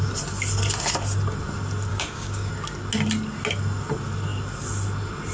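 Wooden spatula stirring a pot of stock with potato pieces, knocking against the pot in scattered sharp clicks, over a low hum that pulses about every 0.7 seconds.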